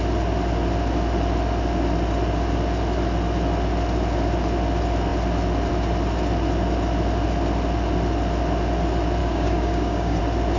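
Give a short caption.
Steady, unchanging mechanical hum with a constant whine above it.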